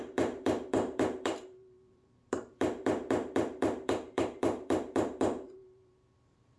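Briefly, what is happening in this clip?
Small hammer tapping a pin punch to drive the door hinge pin out of a Kodak Retina type 119 camera body.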